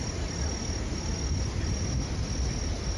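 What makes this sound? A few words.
insect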